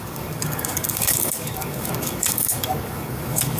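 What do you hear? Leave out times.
Steel bonsai scissors snipping fine tree roots: about ten short, sharp metallic snips at irregular intervals, some in quick pairs.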